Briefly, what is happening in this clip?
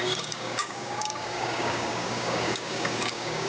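Click-type torque wrench and socket on the clutch pressure-plate bolts: a series of sharp, irregularly spaced metallic clicks and clinks as each bolt is brought to its 23 lb-ft setting and the wrench is moved to the next bolt.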